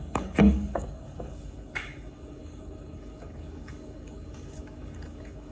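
A few sharp clicks and knocks from a hand handling a plastic fan blade and its hub nut on the motor shaft. The loudest comes about half a second in, another follows a second later, and softer clicks come near the end.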